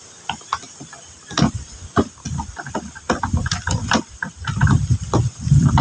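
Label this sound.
screwdriver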